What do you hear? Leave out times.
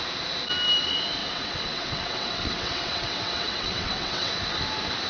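Foam extrusion line running: steady machinery noise with a constant high-pitched whine.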